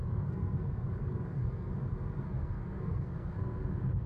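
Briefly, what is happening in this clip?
Cabin noise of a 2019 Audi Q3 35 TFSI S tronic at highway speed, about 90 to 120 km/h: a steady low road and engine rumble with a thin, steady whistle running through it. This is the excessive wind whistle the owner reports above 65 km/h.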